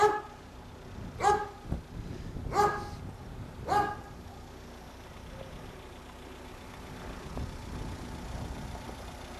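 A dog barking five times, about once a second, over a faint steady low rumble of outdoor background noise that continues after the barks stop.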